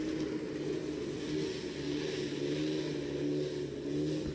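Pickup truck engine running steadily with a low drone whose pitch wavers slightly as the truck drives through mud.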